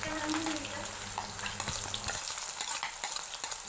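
Sliced onion and green chillies sizzling as they fry in hot oil in a metal kadai, stirred with a spatula that scrapes and clicks against the pan.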